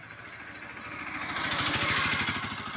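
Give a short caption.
Motor vehicles on a road passing one after another, their engines rising and fading as each goes by. A few short calls that rise and fall in pitch come through between them.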